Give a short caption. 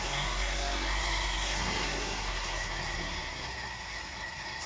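Backhoe loader's diesel engine running and working its front bucket through loose soil, its pitch dropping and climbing again several times as the load changes.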